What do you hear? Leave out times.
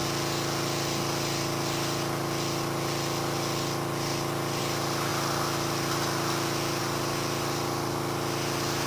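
Pressure washer running steadily: a constant pump-and-motor drone under the hiss of the spray nozzle blasting water onto concrete.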